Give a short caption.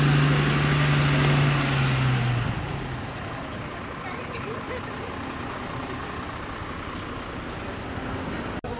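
Heavy diesel fire-truck engines running.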